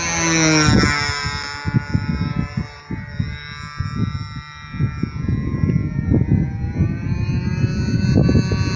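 Radio-controlled aerobatic model plane's engine buzzing overhead, its pitch dropping as it passes about a second in, then rising and falling again as it makes another pass near the end. Irregular low rumbles of wind on the microphone run underneath.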